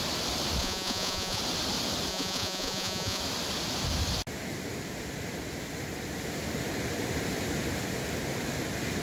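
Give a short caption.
The River Ribble in spate, rushing over rocky rapids as a steady, dense roar of water.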